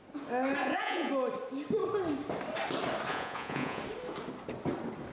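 A group of children shouting over each other, with scuffs and thumps as they drop down to sit on a concrete floor, loudest from about one and a half seconds in.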